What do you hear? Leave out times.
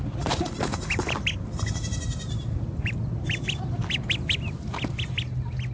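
Indian Runner duckling peeping.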